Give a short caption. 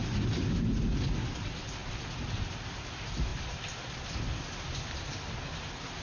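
Heavy rain pouring down steadily in a thunderstorm.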